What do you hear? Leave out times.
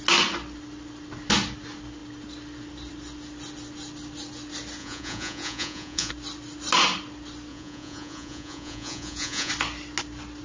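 Kitchen knife paring the skin off an ash gourd in strips: soft scrapes and clicks of the blade through the rind, with about five sharp knocks against the plastic cutting board. A steady low hum runs underneath.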